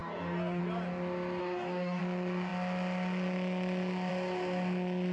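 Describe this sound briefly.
Loud, steady engine drone of a speedboat running at speed across the lake, mixed with the helicopter flying alongside it.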